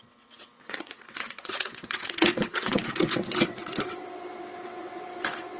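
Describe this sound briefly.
Small parts being handled: a glass jar's lid unscrewed, parts clicking and rattling in the glass jar, and a plastic parts bag crinkling, in a string of sharp clicks and rustles.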